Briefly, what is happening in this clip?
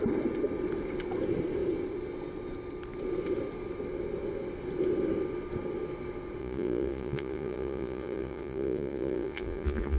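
Muffled underwater sound heard through a GoPro's waterproof housing: water moving around the camera in uneven swells over a steady low hum, with scattered small clicks.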